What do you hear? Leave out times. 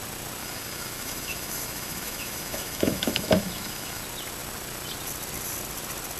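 Scattered clicks and short knocks from handling a plastic shotgun hull and working a homemade hand-operated shotgun shell reloading press.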